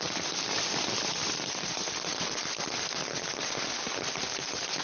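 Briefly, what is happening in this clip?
Steady rain falling, with many separate drops heard as sharp little taps over an even hiss.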